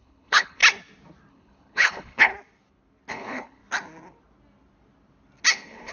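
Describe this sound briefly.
A small puppy barking in short, sharp yaps, mostly in pairs.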